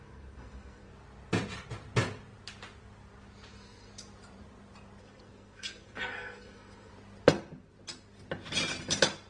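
Kitchen clatter: sharp knocks and clinks of dishes and utensils being handled and set down, in a cluster about a second in and a busier one from about seven seconds in, over a steady low hum.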